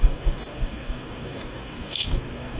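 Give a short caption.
Computer mouse clicks: about a dozen sharp, irregularly spaced clicks, with soft low knocks in between.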